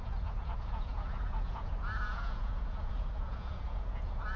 07:00 Berlin, Buch, Moorlinse - pond, wetland ambience
Deutschland, 4 October 2021